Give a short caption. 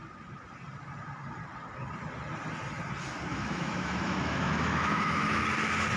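Large buses driving past close by, one after another, their diesel engines running and tyres hissing as each swells up and fades. Later a heavy low engine drone builds and cuts off suddenly, leaving a steadier traffic rumble.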